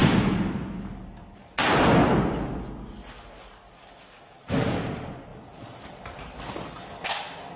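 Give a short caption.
Gunfire during a firefight: about a dozen shots, single and in short bursts, spaced irregularly, each ringing off with a long echo through the surrounding buildings.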